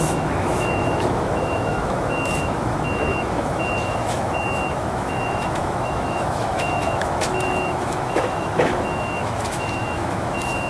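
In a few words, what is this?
backup alarm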